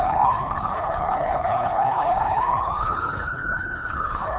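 Emergency vehicle siren wailing, its pitch slowly sweeping up and down twice, over the steady noise of city street traffic.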